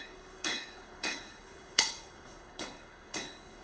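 Hammer tapping a hand punch set on a red-hot steel bar on the anvil: six separate strikes a little over half a second apart, each with a short metallic ring, the loudest about two seconds in. These are the setting taps that mark the eye's position before the punch is driven in.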